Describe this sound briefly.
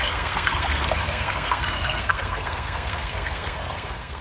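Shallow creek water running and trickling over stones, with many small splashes.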